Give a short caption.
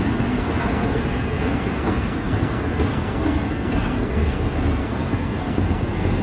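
Intermodal freight cars (double-stack container cars and trailer flatcars) rolling past close by: a steady rumble of steel wheels on rail.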